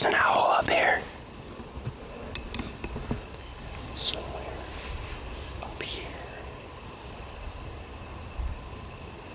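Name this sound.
bird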